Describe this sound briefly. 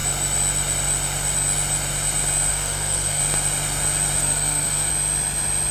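Steady electrical hiss and hum with a constant high-pitched whine, unchanging throughout, with no distinct calls or clicks.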